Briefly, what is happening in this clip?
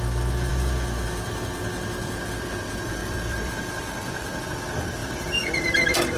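Caterpillar 980G wheel loader's diesel engine running steadily.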